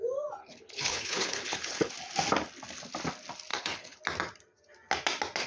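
Rustling, crinkling and knocking of plastic as a plastic water dipper is set down into a plastic-covered pan and another plastic item is picked up, densest from about a half to three and a half seconds in. Voices are heard in the background.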